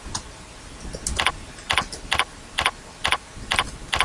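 Computer keyboard keys pressed one at a time, about two keystrokes a second, starting a little over a second in.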